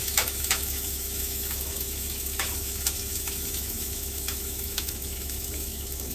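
Chopped onion, garlic and ginger sizzling as they fry in a stainless steel skillet, stirred with a metal spoon that clicks against the pan a few times. They are being browned, not burnt.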